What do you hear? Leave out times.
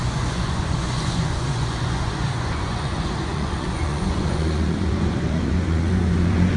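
Diesel city bus engines: a Volvo double-decker bus pulling away.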